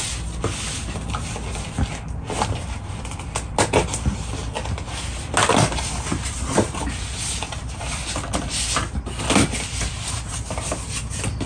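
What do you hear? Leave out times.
Handling noises: a few scattered knocks and small rustles as things are moved about.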